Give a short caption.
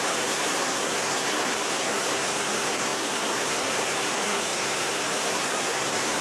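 Small mountain waterfall cascading down a stepped rock face: a steady, even rush of falling water.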